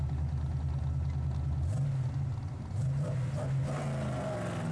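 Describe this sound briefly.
Drag-strip launch: a black pickup truck's V8 and another car idle loudly at the starting line.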